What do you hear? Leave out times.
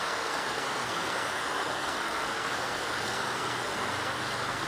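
Heavy rain pouring steadily onto a paved road, an even, unbroken hiss of a downpour.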